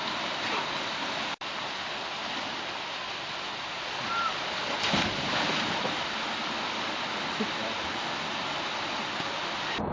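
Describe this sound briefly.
Loud, steady rush of a waterfall pouring into a rock plunge pool, with splashing as people slide down the falls into the water.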